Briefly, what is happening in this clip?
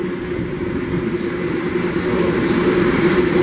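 Neoplan AN440LF electric trolleybuses running through the busway tunnel: a steady hum from the electric drive over a constant rumble of noise.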